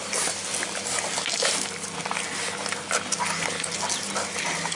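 Flatcoated Retriever puppies suckling from their mother: a busy run of small wet smacking and clicking sounds.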